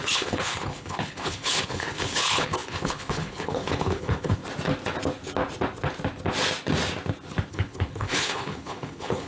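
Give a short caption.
Fingers pressing and pinching tart dough into a fluted metal tart tin, heard close up: a busy run of many short soft taps and squishes.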